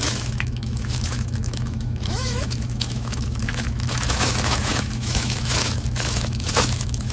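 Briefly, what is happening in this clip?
Hands rummaging in a fabric amenity bag and handling a paper earplug packet.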